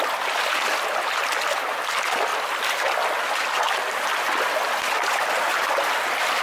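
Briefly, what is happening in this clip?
Sandaled feet wading through a shallow, pebbly creek, splashing irregularly.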